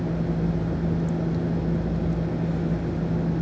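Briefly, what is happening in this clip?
Steady low background hum of the workspace, with a few faint small metallic clicks as a nut is worked off a battery cable terminal stud by hand.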